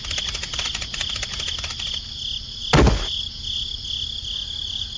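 Crickets chirping in a steady, pulsing high trill, with a single dull thump about three seconds in.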